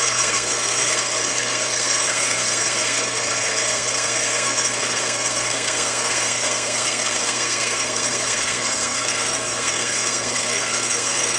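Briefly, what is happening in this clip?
A benchtop drill press runs steadily while its twist bit drills through a galvanized steel bed-support bracket, with a steady motor hum under the cutting noise.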